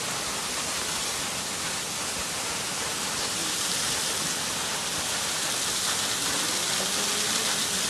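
Waterfall pouring down a rock face: a steady, even hiss of falling and splashing water.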